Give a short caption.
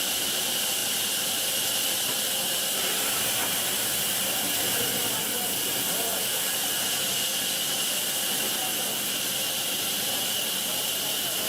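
Sawmill band saw running with a steady hiss and a faint machine hum underneath.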